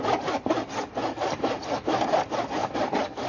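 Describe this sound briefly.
A hand saw cutting through the plastic outer tub of an Ariston washing machine in quick back-and-forth strokes, sawing apart the pressed-together tub halves to reach the drum bearing.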